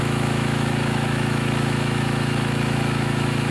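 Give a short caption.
Kubota portable generator's engine running steadily at constant speed, an even hum with no change in pitch or level.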